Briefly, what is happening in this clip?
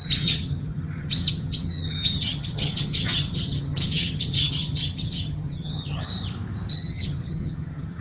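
Small birds chirping faintly, with quick high calls coming in clusters over a low, steady background rumble.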